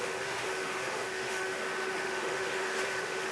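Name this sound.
stir-fry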